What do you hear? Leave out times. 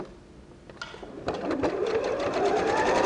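Janome electric sewing machine stitching.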